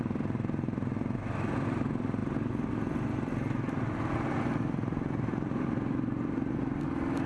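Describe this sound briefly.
Motorcycle engine running steadily at riding speed, heard close up from the bike itself.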